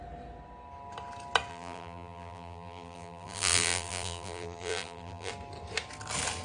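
Crispy dosa crackling and crunching as it is handled and broken by hand, with a few sharp clicks; the loudest crackles come about three and a half seconds in and again about six seconds in. Faint steady tones run underneath.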